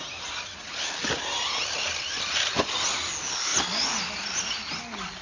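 Electric off-road RC buggies racing, their motors whining and rising and falling in pitch as they speed up and slow down, with a couple of sharp knocks.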